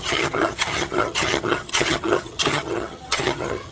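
Large chef's knife slicing a green bell pepper into strips on a wooden cutting board: a steady run of cuts, about three or four a second, each a short scrape of the blade against the wood.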